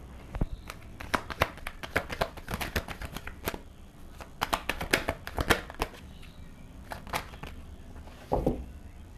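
A tarot deck being shuffled by hand: a fast, uneven patter of card clicks for about six seconds, then a few scattered clicks as a card is drawn and dropped onto the spread.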